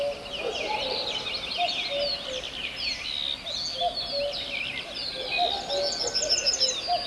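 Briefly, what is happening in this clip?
Morning chorus of many songbirds chirping and singing at once.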